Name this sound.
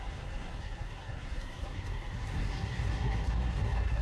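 car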